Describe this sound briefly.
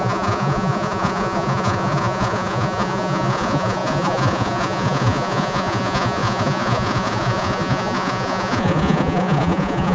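Mountain creek water rushing in a steady, loud wash.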